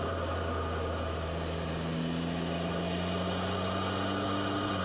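Audi S3's turbocharged 2.0-litre four-cylinder running steadily, probably at idle, heard right at its APR carbon-fibre open intake cone filter: a steady low hum with a hiss of induction air over it. The pitch dips slightly near the end.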